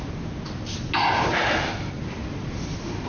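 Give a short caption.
A woman's soft, shaky breathing.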